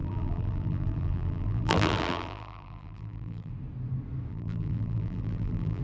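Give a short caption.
Ruger AR-556 MPR AR-15 rifle firing single aimed shots of .223.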